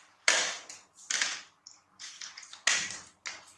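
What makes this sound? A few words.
monkeys scrambling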